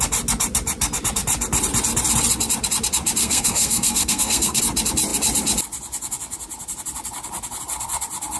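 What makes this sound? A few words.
marker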